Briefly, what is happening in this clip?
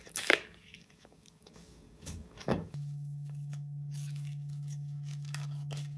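Plastic cheese packaging crinkling and tearing in the hands.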